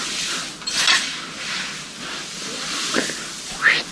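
Shovel scooping and throwing loose chopped straw: a sharp scrape about a second in, two smaller ones near the end, and a soft hiss of straw in between.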